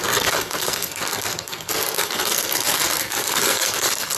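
Packaging being pulled open and handled, with irregular crinkling and rustling throughout.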